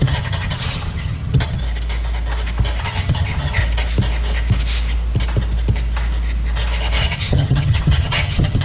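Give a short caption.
Writing on paper: irregular scratching strokes of a writing tip, continuing throughout, over a steady low hum.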